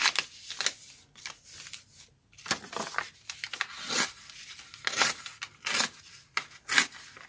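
Coffee-dyed paper being folded, creased and torn by hand, with the sheets rustling and sliding against each other: a string of short, irregular rustles and rips.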